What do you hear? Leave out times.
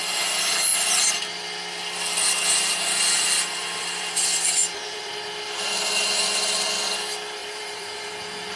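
Band saw running with its blade cutting through a thick wooden block: a steady motor hum under a sawing hiss that swells and eases as the wood is fed, with a few short sharp peaks.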